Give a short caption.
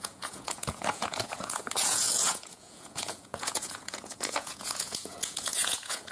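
A thin paper sticker packet being torn open by hand, its wrapper crinkling and crackling.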